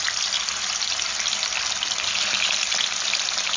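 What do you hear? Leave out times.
Fish pieces sizzling in hot oil in a kadhai, a steady dense crackle of fine pops and spatters.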